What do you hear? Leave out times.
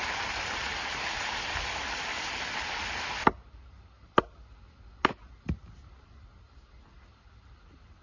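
Whole duck searing in hot fat in a wok on a wood stove.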